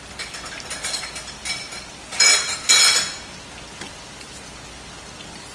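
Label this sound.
frying pan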